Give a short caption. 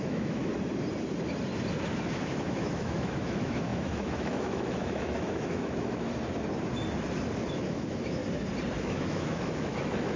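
Conrail intermodal train of highway trailers on flatcars rolling past at close range: a steady rumble of steel wheels on the rails as car after car goes by.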